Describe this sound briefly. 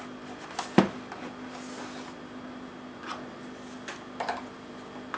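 A Dell XPS L501X laptop handled on a workbench: scattered knocks, taps and rubbing as it is turned over and its lid opened.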